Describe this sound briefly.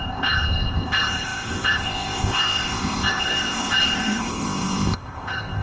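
Diesel GO Transit commuter train approaching with a low rumble.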